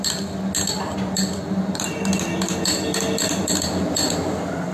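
Metal spoon clinking and scraping against a glass bowl while scooping soft cream out into a steel jar: a run of quick, irregular taps and clicks.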